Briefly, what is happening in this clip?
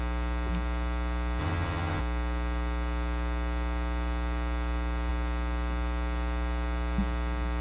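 Steady electrical mains hum with a buzz of many evenly spaced overtones.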